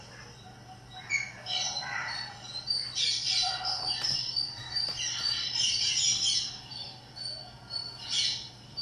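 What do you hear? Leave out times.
Pet parrot chirping and squawking on and off: quick runs of short, high chirps mixed with harsher calls.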